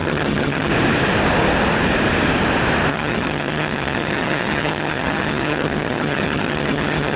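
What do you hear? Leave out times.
Bixler 2 RC plane heard from its onboard camera in flight: steady loud rushing of air over the microphone.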